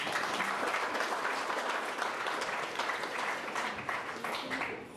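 Audience applauding: steady, dense clapping that eases off near the end.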